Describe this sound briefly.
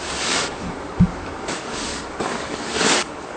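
Bed linen being handled: sheets and pillowcases swished as they are shaken out and spread, with a few soft thuds as pillows are tossed onto the bed.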